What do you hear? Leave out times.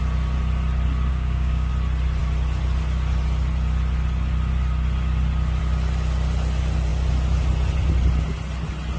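An engine running steadily at idle.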